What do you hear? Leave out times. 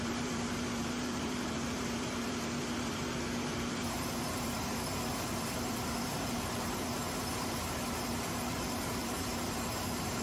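Folder-gluer carton machine running steadily.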